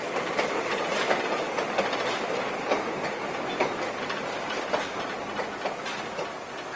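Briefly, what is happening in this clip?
Wagons of a narrow-gauge steam freight train rolling past, their wheels clicking and knocking over rail joints in an uneven clickety-clack.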